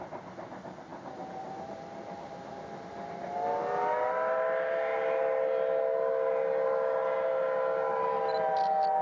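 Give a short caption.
A moving steam train runs with a steady rumble.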